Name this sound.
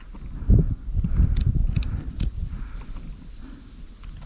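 camera shutter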